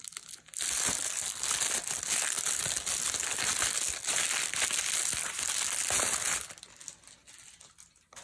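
Clear plastic shrink-wrap being peeled off a box and crumpled in the hands: dense crinkling that starts about half a second in and stops a couple of seconds before the end.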